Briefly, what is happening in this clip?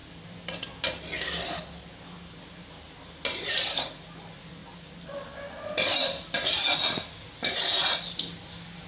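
A metal spoon scraping and clinking against cookware and a ceramic plate as cooked food is scooped onto it, in about five short bursts.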